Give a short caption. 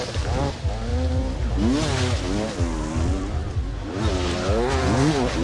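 Motocross bikes racing, several engines overlapping and rising and falling in pitch as the riders open and close the throttle.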